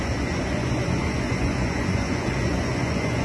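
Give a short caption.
Mono-layer blown film extrusion line running steadily: a constant machine drone with a low hum and a few steady high whines as the film runs over the rollers.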